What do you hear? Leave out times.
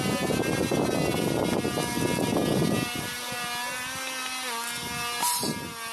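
Small high-speed rotary tool running with a steady whine that sags in pitch when the bit is loaded, with rough bursts of grinding as it cuts away the plastic moulding of a vacuum-cleaner HEPA filter.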